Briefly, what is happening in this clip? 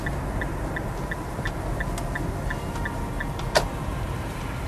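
Road and tyre rumble inside the cabin of a Nissan Fuga Hybrid gliding on its electric motor, with the petrol engine shut off.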